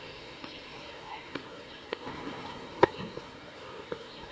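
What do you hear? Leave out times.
Tennis balls being struck by rackets and bouncing on a hard court during a rally.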